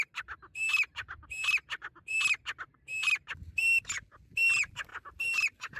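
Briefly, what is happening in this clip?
Grey francolin calling.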